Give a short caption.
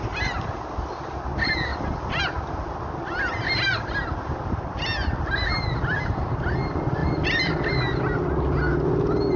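A flock of gulls calling.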